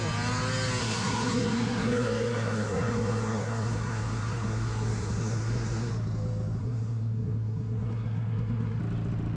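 Snowmobile engine running steadily through deep powder snow, with a second snowmobile passing close by in the first second or two, its pitch bending as it goes by. About six seconds in, the higher hiss fades and the sound turns duller.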